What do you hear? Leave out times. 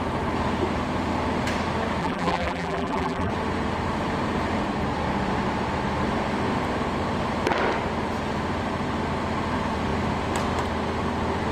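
Hyundai HX480L excavator's diesel engine running steadily at a constant speed, with a few short knocks.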